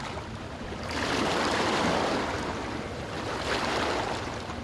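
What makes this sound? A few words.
waves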